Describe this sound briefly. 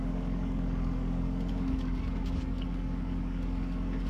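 Heavy diesel engine of farm machinery running steadily at constant speed.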